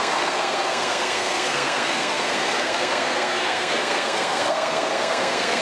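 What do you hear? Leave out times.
Steady din of a large indoor exhibition hall: a constant, even wash of noise with faint wavering voices blended into it.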